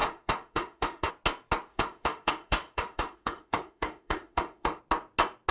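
A small hammer tapping steadily on the steel rivet of a hand plane frog's lateral adjustment lever, about four sharp metallic taps a second, peening the rivet to hold the lever on.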